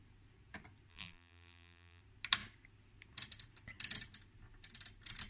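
Clicks of the Trio CS-1352 oscilloscope's detented front-panel rotary switch (sweep time/div) being turned by hand: a few faint clicks, one sharper click about halfway through, then quick runs of clicks in the second half.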